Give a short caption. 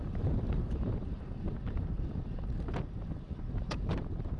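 Wind buffeting the microphone of a bike-mounted camera on a road bicycle racing at speed, a steady low rumble with sharp clicks and knocks from the bike over the road a few times.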